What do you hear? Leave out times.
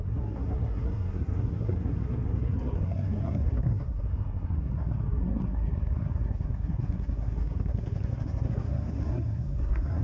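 Riding a 2008 Victory Vision touring motorcycle, heard from a helmet-side-mounted action camera: heavy, steady wind buffeting on the microphone, with the bike's V-twin engine running underneath.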